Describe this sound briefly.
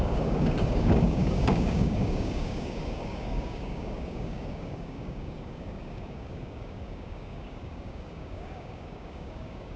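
Explosive demolition charges cutting the old steel truss bridge go off in one sudden blast.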